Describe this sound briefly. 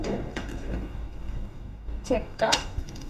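A woman speaking in short phrases.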